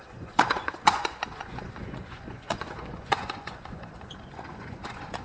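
Frontenis rally: the rubber ball cracking off the players' rackets and bouncing off the frontón wall and floor, a string of sharp, irregular knocks, the loudest about a second in.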